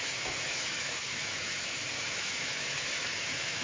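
Sliced pork and blanched potato slices sizzling steadily in hot oil in a frying pan on a gas burner as they are stir-fried with a wooden spatula.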